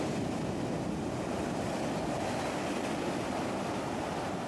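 Steady wash of surf with wind buffeting the microphone, fading out near the end.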